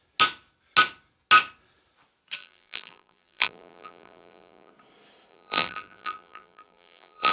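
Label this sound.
blacksmith hammer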